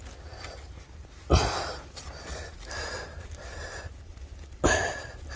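Two heavy blows of a hand tool breaking up hard rock and packed stone, about three seconds apart, each dying away quickly. Hard breathing from the digger comes with the effort.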